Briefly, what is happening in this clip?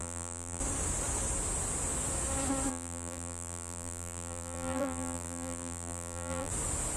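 Steady high-pitched insect chorus in the forest.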